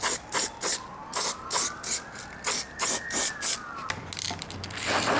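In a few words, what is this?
spray can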